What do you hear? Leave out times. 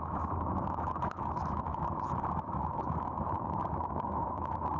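Mountain bike riding fast down a muddy dirt trail: a steady rushing noise from the knobby tyres and the bike's speed, broken by short knocks and rattles.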